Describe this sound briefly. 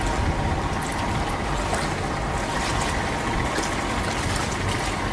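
Steady wash of water and wind around a boat, with a faint even motor hum under it and a few light splashes.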